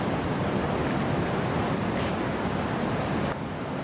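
Steady rush of river water flowing, an even noise that drops slightly in level about three-quarters of the way through.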